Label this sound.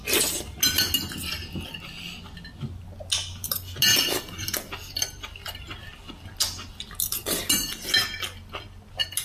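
fork and plate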